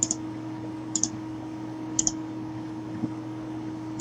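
Three computer mouse clicks about a second apart, each a quick pair of ticks, against near silence.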